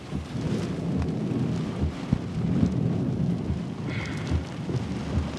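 Heavy rain and gusty wind battering a car in a severe thunderstorm, heard from inside the cabin as a dense low rumble with a wash of rain on top. A sharp knock at the very start.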